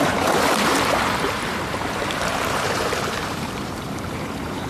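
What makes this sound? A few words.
ocean waves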